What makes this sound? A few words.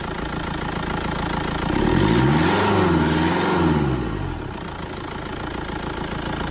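diesel engine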